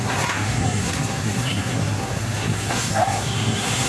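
Steady low mechanical hum of a busy food counter, with faint voices of a crowd behind it.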